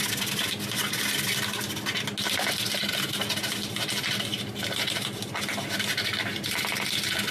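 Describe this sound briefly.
Toothbrush scrubbing a tackle box tray.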